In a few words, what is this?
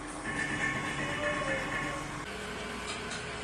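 lathe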